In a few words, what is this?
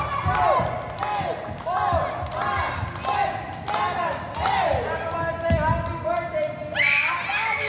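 children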